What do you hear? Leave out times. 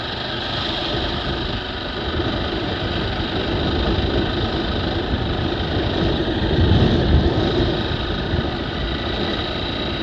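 KTM 450 EXC's single-cylinder four-stroke engine running steadily at a low trail pace, with the rumble of the tyres over a wet, stony track.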